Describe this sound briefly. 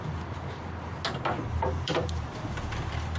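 Scattered sharp clicks and taps, about nine in all, as the stuck remains of a failed rivet are wiggled and worked loose from the bonnet catch mounting on a car's front slam panel, over a low steady rumble.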